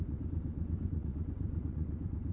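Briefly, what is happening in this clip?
Triumph Scrambler 1200 XC's 1200 cc parallel-twin idling steadily at a standstill.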